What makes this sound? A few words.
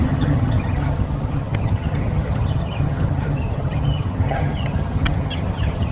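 animal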